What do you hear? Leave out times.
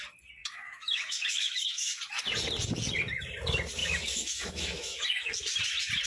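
A flock of budgerigars chattering, with dense, continuous warbling and chirping and harsh squawks.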